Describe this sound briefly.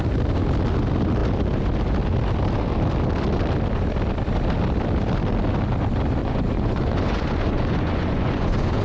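Enduro motorcycle engine running under way, half buried in heavy wind buffeting on the microphone.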